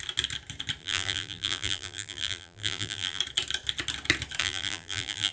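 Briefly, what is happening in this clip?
Fast, continuous typing on a Duck Orion V2 mechanical keyboard with lubed Cherry MX Vintage Black linear switches, 55 g springs and an FR-4 plate. The keys clack in a dense stream, with a few short pauses.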